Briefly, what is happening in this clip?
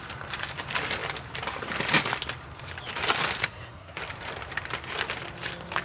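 A plastic zip-top bag and white wrapping paper crinkling and rustling in irregular bursts as a raw, seasoned brisket is unwrapped by hand.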